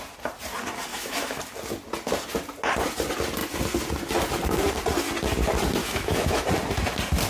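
Crinkling and rustling of a large diamond-painting canvas and its plastic release sheet being handled and rolled up. It turns louder and busier about two and a half seconds in.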